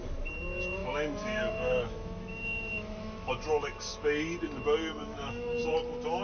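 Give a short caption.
Merlo 42.7 Turbo Farmer telehandler's diesel engine heard from inside the cab, its revs rising and falling again and again as the machine is driven and manoeuvred.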